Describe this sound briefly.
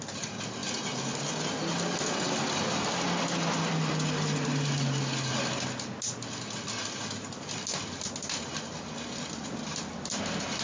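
Wood fire crackling under a long-handled pan of roasting chestnuts, with scattered sharp clicks and pops over a faint steady hiss.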